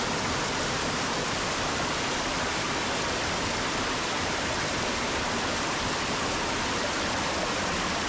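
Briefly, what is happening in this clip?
Rushing water of a fast-flowing stream close to the microphone: a loud, steady rush.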